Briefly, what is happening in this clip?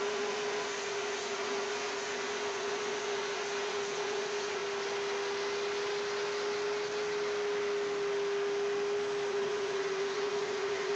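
Shop-vac running steadily: an even rush of air with one steady humming tone through it, as its hose nozzle is drawn through a cat's fur.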